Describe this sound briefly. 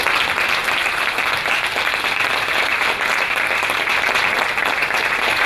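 Audience applauding.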